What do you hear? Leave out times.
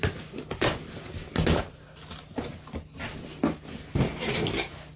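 Handling noise: a string of irregular knocks and taps as things are moved about on a table.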